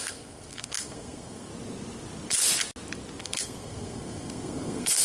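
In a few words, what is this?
air pistol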